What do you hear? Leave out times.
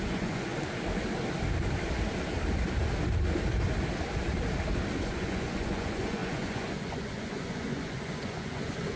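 Steady rushing outdoor background noise, like running water or wind.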